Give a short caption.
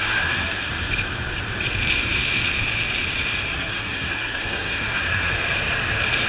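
Road traffic heard from a moving bicycle: a steady rush of passing cars and trucks mixed with riding noise, swelling a little early on.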